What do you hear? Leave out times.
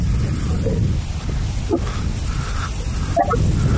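Wind rumbling on the microphone, the gust ahead of an approaching storm shelf cloud.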